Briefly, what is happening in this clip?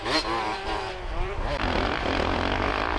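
Enduro dirt bikes racing past on a snowy track: one engine's pitch rises and falls with the throttle and gear changes.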